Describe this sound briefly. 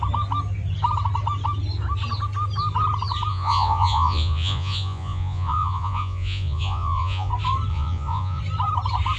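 Zebra doves (perkutut) cooing in an aviary.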